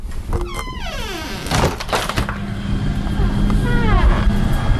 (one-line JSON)
{"title": "Neuflize - Eboueurs", "date": "2017-07-05 18:14:00", "description": "Le lundi matin vers 6h30, c'est le ramassage des ordures.", "latitude": "49.41", "longitude": "4.30", "altitude": "82", "timezone": "Europe/Paris"}